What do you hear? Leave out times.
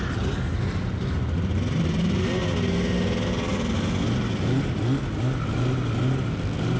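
Snowmobile engines running and throttling up as the sleds pull away over snow.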